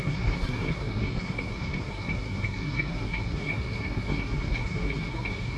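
Car interior noise while driving on a concrete expressway ramp: a steady low rumble of tyres and engine. A faint high tick repeats about three times a second.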